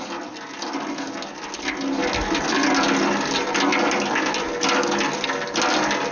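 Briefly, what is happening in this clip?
Water gushing steadily from the open end of a plastic pipe and splashing.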